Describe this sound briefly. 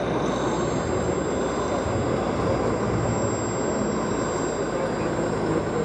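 Radio-controlled model tractor and dump trucks running, heard as thin, high electric-motor whines over a steady rushing din.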